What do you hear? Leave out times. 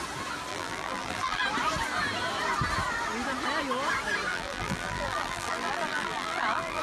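Many children's voices at a busy sledding slope: high shouts and squeals rising and falling over a background babble of a crowd.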